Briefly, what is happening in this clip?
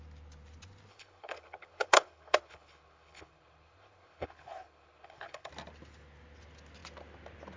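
Irregular clicks, knocks and rustles of items being handled in a cardboard box.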